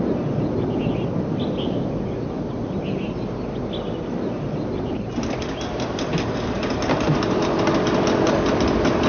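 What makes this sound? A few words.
outdoor ambience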